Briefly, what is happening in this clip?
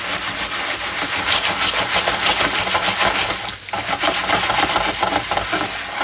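Jiffy Pop aluminium foil popper sizzling on a hot stove burner as its oil heats, with a scraping rub as the pan is shaken back and forth over the heat; the kernels have not yet started to pop.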